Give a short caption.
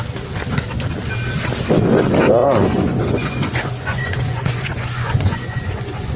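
Footsteps and a dog's movements on asphalt during an off-leash walk, with faint scattered ticks.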